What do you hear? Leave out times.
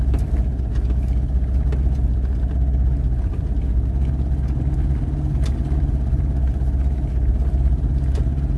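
Off-road 4x4's engine running steadily at low speed as it crawls along a rough dirt track, with scattered light clicks and knocks.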